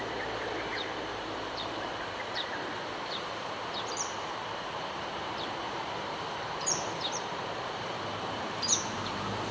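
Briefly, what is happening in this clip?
Shallow stream running over rocks, a steady babble of water.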